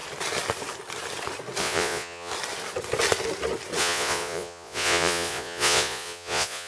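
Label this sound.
footsteps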